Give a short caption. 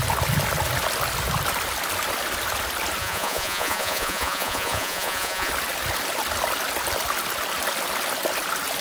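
Small rocky woodland creek trickling and gurgling over stones, a steady water sound.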